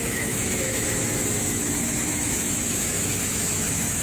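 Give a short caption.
Steady outdoor background noise from road traffic: a constant low rumble with a steady high hiss over it.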